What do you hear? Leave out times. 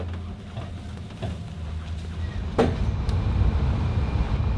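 Pickup truck driving with its engine running while towing a trailer of round bales. A steady low hum gives way to a rougher road rumble that grows louder.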